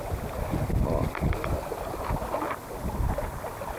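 Wind rushing over the microphone and water washing along the hull of a small sailboat under sail, with a few short sharp clicks about one and a half seconds in.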